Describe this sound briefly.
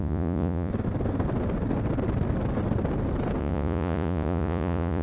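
Steady wind rush on the microphone over the low rumble of a Kawasaki KLR 650 single-cylinder motorcycle, bored out to 705 cc, riding down a gravel road.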